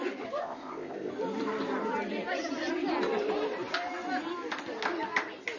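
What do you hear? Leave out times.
Many voices talking at once: a crowd of schoolchildren and onlookers chattering, with no single speaker standing out.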